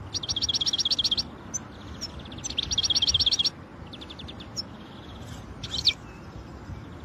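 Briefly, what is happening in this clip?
A finch singing.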